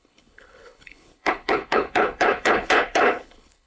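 Mallet driving a wood chisel hard into timber, about eight quick blows at roughly four a second, chopping out waste wood. Each strike is a sharp knock with a short ringing tail.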